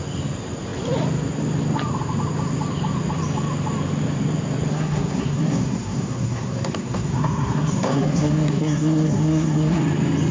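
Forest ambience: a steady high-pitched insect drone, with two short warbling animal calls about two and seven seconds in and a few sharp clicks, the loudest about eight seconds in.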